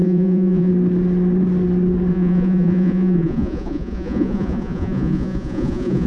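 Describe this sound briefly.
Jet ski engine running at a steady high throttle.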